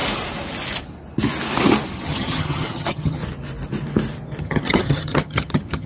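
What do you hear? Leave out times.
A folding pocket knife slicing through packing tape on a cardboard box: scratchy cutting strokes and the tape tearing, with several sharp clicks and taps.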